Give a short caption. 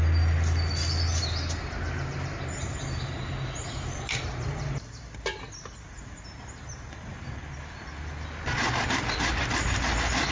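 Vegetables rasped on a metal box grater over an aluminium tray.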